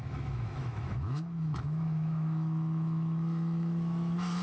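Dodge Viper V10 with Stage II heads and cam and a catless Belanger exhaust, heard from inside the cabin: the revs fall, a quick blip comes with a gear change about one and a half seconds in, then the engine pulls loud under throttle with the revs climbing slowly.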